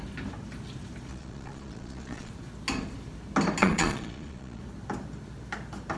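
A wooden spoon stirring in a stainless steel frying pan, knocking and scraping against the pan in scattered short clicks, with the loudest cluster of knocks about three and a half seconds in.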